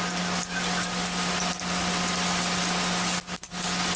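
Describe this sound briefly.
Socket wrench on an extension working the camshaft retainer plate bolts of an LS V8.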